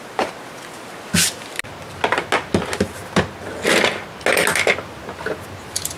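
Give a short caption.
Scattered small clicks and taps of a small screwdriver and hands working on the plastic and metal parts of a Lenovo IdeaPad Flex 14IWL laptop being taken apart.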